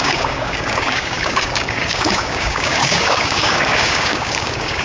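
Sea water splashing and sloshing around a surfboard on the open sea, with many small irregular splashes and wind on the microphone.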